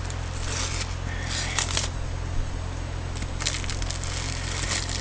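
Plastic film wrapper of a convenience-store triangle kimbap crinkling in several short bursts as it is handled and pulled open, over a steady low hum.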